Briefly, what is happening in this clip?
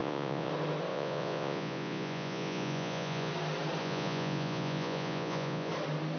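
Krone Hulk II Supersports pulling tractor at full throttle under load during a pull.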